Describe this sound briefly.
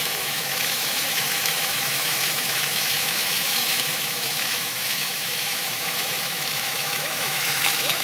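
Splash-pad fountain jets spraying and splattering onto wet paving, giving a steady hiss of water.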